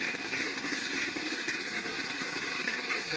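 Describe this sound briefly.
Racing snowmobile engine (600 class) heard from the rider's seat: running at a steady lower pitch.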